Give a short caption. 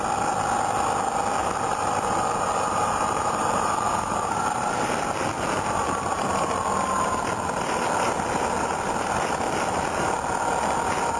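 Motorcycle engine running steadily at road speed inside a tunnel, under a heavy rush of wind and road noise. Its pitch eases slowly downward in the later part.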